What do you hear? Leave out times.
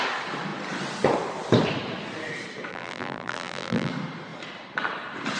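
Hockey pucks being shot with a stick and striking the goalie's blocker and pads: about half a dozen sharp knocks and thuds, echoing in the rink.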